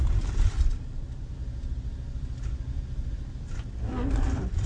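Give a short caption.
Camping car driving on a wet road, heard from inside the cab: a steady low engine and road drone.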